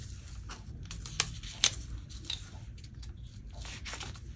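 Craft knife slicing through envelope paper on a cutting mat: a run of short scraping cuts and sharp ticks, the two loudest about a second and a half and two seconds in. The blade is not that sharp, so it drags through the paper.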